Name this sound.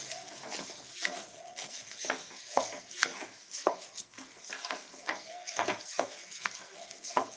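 stirring spoon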